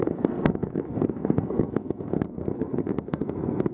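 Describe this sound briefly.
Fireworks display going off as a dense, unbroken barrage: rapid bangs and crackling over a continuous rumble.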